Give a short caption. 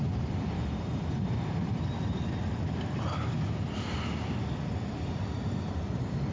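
A freight train of autorack cars rolling past at speed, a steady low rumble of wheels on rails.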